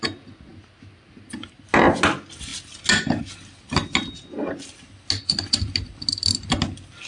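A flat steel holding tool being handled and fitted onto the steel clutch hub of a Denso air-conditioning compressor: scattered metal clinks, clicks and knocks, the loudest a little under two and three seconds in.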